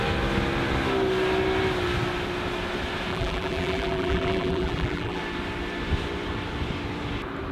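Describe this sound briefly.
Mercury 150 hp SaltWater-series oil-injected two-stroke outboard engine on a Sea Fox 210 running under throttle, heard from outside the boat.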